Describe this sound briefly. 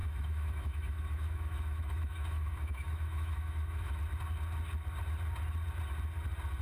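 Off-road buggy's engine running, picked up by a camera mounted under the chassis at the rear axle: a loud, heavy low rumble.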